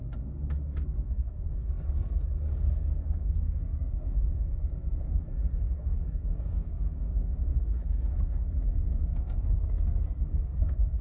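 Jeep Rubicon driving slowly over a gravel road, heard from inside the cabin: a steady low rumble of engine and tyres, with scattered light clicks and crackles.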